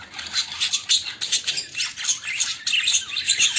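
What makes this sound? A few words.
budgerigar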